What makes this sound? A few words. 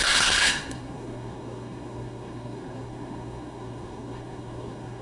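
room tone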